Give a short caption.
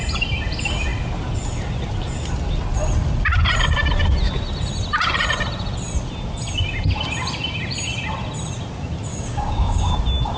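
Rio Grande wild turkey gobbler gobbling several times.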